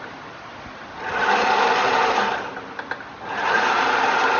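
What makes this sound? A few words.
strand pusher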